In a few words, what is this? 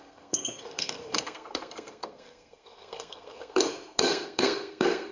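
hammer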